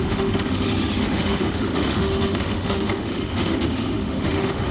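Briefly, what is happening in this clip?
Steady engine and road noise of a moving vehicle heard from inside.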